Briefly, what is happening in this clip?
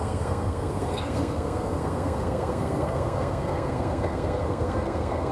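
BNSF diesel-hauled freight train passing close by: locomotive engines drone and the freight cars' steel wheels run on the rails in a loud, steady rumble.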